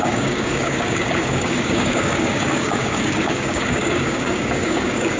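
Large pot of pasta at a rolling boil on a gas stove, a steady bubbling hiss, with a few faint light clicks.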